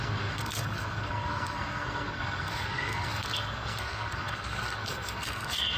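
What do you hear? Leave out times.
A knife cutting into a fresh cauliflower head, with scattered sharp cracks as it goes through the stalks and florets.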